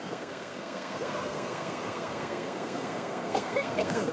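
Surf washing onto a beach: a steady rush of water that grows a little louder, with voices starting near the end.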